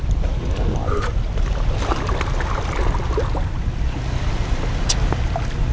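Water lapping and trickling close to the microphone, with small splashes and ticks, over a steady low rumble of wind on the microphone. A louder rush of water comes near the end.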